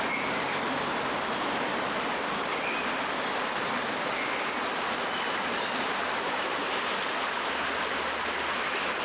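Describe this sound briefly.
Rainforest ambience.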